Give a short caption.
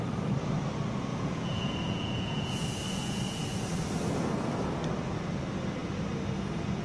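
Central line 1992 stock tube train running into the station and braking to a stop.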